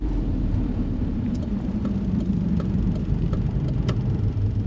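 A car engine running steadily with low road rumble, starting abruptly just after the beginning, with a few faint clicks over it.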